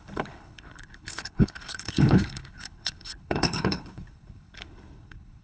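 Metal clicks and clinks of an AR-pattern 300 Blackout rifle being field-stripped, as the receiver is opened and the bolt carrier group is pulled out and laid on the table, with two heavier clunks about two and three and a half seconds in. The rifle is being opened up to look for the cause of repeated failures to feed.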